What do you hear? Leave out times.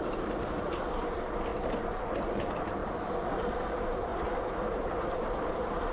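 Sondors Madmods electric bike's motor whining steadily while riding along, over tyre rumble on the pavement and wind on the microphone.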